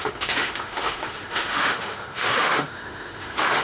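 Newspaper seedling pots being handled and shifted in a plastic seed tray: a few short rustles and scrapes of paper, the loudest near the end.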